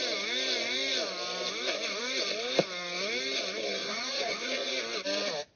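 Small two-stroke engine of a string trimmer running at high revs, its pitch repeatedly rising and dipping as the line cuts into the grass. It cuts off suddenly about five seconds in.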